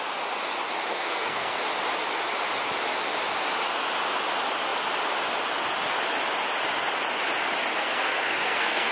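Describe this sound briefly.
Lower Falls of the Yellowstone River: a steady, loud rush of falling water.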